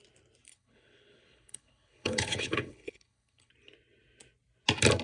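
Scissors cutting open the plastic packaging of a lip gloss tube. Light clicks, then two loud crackling bursts of plastic, one a little over two seconds in and a shorter one near the end.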